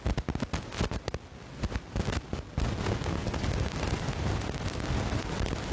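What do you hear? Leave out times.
Wind buffeting the microphone: a loud, ragged rumble and crackle that gusts unevenly, with a few brief dips.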